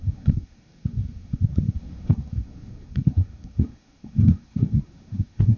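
Soft, irregular low thumps with a few sharp clicks among them, and no speech.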